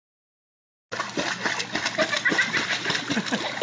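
Silence for about a second, then water splashing in a swimming pool as a puppy paddles at the wall, with people's voices.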